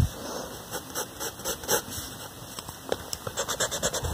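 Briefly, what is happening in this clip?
Pencil scratching on paper in quick, irregular sketching strokes.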